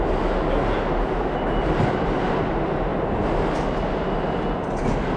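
Subway train running through the station: a loud, steady rumble with a faint high squeal in the middle.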